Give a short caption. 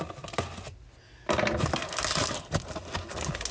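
Scissors cutting into clear packing tape on a cardboard box, with irregular crackling, scraping and tearing of the tape and rustling as the box is handled.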